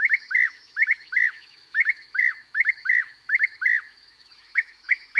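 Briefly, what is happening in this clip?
European bee-eaters calling.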